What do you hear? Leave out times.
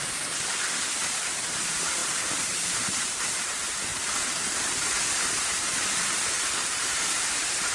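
Skis carving short turns on packed snow.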